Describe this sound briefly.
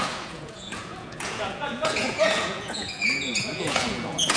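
Badminton in a large sports hall: frequent sharp knocks of rackets striking shuttlecocks from several courts, mixed with players' and onlookers' voices, all echoing in the hall.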